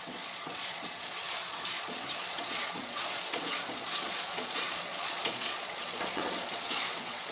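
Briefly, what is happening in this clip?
Chopped onions and freshly added curry leaves sizzling in hot oil in a pot, stirred with a wooden spatula.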